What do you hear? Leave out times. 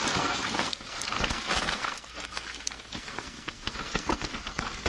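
Mountain bike rolling down a dirt trail: a steady rush of wind on the microphone, with constant clicking and rattling of the bike over bumps.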